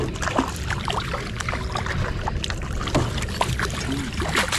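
Water splashing and slapping at the side of a small boat as a hooked largemouth bass is brought alongside and scooped into a landing net, with many small clicks and knocks of the net and rod against the boat. The biggest splash comes near the end as the net goes under the fish.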